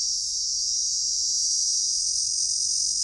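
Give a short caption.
Cicada singing.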